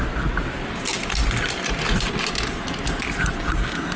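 Louvered bifold closet doors being folded open, a scattering of light clicks and rattles over the low rumble of a handheld camera being moved.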